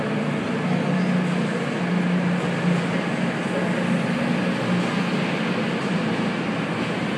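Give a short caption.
Train running noise heard from on board as it moves slowly through a station.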